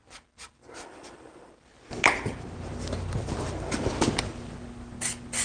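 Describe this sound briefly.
Cordless drill boring into a steel truck frame rail.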